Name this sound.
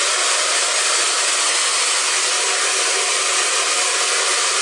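hair dryer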